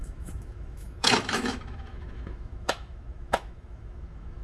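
A coin offering clattering into the wooden offering box at a shrine, then two sharp hand claps about half a second apart, the two claps of shrine worship.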